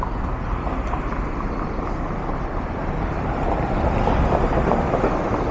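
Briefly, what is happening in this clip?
City street traffic.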